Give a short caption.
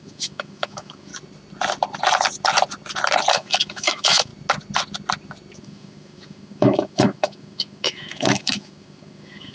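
Cardboard card boxes handled by hand: a run of small scrapes and clicks as a box insert is slid out and the lids are opened.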